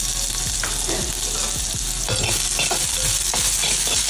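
Chopped onions and cumin seeds sizzling in hot oil in a pan. A little over two seconds in, they start being stirred, the utensil clicking and scraping against the pan.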